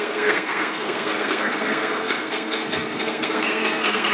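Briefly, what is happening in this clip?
Hand-held immersion (stick) blender running steadily in a small cup, blending a paste.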